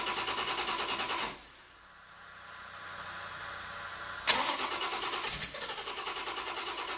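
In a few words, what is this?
car engine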